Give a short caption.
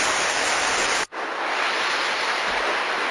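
Steady, even hiss with no voices.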